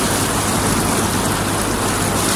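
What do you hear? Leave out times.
Water rushing through the open sluice gates of a canal weir and churning in the rapids below: a steady, unbroken rush.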